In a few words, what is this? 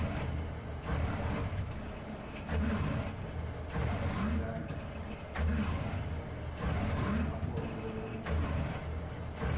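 robot arm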